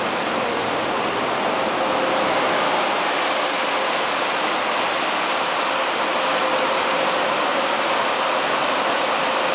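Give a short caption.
Automatic tunnel car wash running: a steady rushing of water spray and spinning brushes over a car, with a faint steady motor hum underneath.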